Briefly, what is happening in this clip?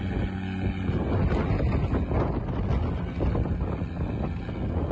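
Land Rover Discovery Td5's five-cylinder turbodiesel running steadily under load as the 4x4 pulls through deep mud, with wind buffeting the microphone.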